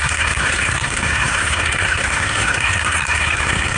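Eicher 380 tractor's diesel engine still idling steadily while the tractor is on fire, with a few sharp cracks over it.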